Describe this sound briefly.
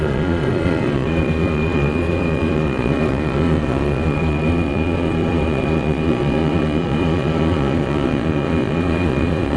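Airbus A320 jet engines and rushing air heard from inside the cabin during the climb after takeoff: a steady noise over a low hum.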